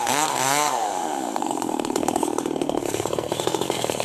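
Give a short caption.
Bosco 5880 two-stroke chainsaw revving.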